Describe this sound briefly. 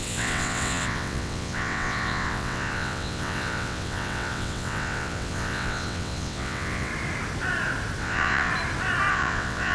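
Crows cawing over and over in quick series.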